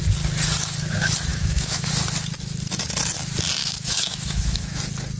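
A knife blade scraping and cutting at the base of a bamboo shoot, with dry grass and leaves crackling and rustling in many short, sharp clicks.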